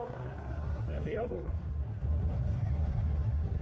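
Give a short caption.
Buick 455 V8 idling steadily. For long stretches a steady higher-pitched hum sits over the low engine sound.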